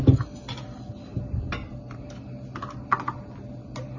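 Kitchen items being handled on a countertop: a dull thud just after the start, then scattered light clicks and taps.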